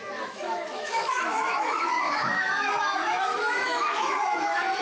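A group of young children talking and calling out all at once, a dense babble of overlapping voices that gets louder about half a second in.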